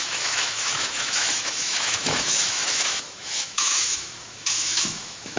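Broom bristles swishing across a tiled floor in repeated sweeping strokes, with two sharper swishes about three and a half and four and a half seconds in.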